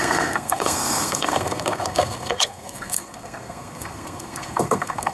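Small metallic clicks and taps of brass clock-movement parts and a steel pivot-locating tool as the verge is worked back into its pivot hole between the plates. The clicks are irregular, with two sharper ones about two and a half seconds in.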